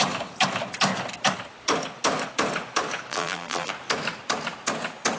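Hammer blows at the gutter along a roof eave, a steady run of sharp strikes a little under three a second.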